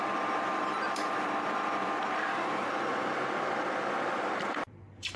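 A kitchen appliance's fan running steadily with a faint thin whine, and a single light click about a second in. The sound cuts off suddenly near the end.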